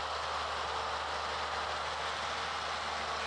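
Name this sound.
crop sprayer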